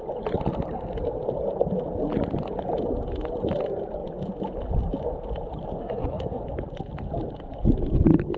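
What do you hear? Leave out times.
Muffled underwater sound picked up by a submerged camera: a steady watery rush and gurgle, with scattered sharp knocks.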